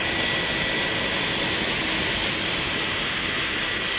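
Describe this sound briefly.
High-velocity dog dryer (blaster) running steadily.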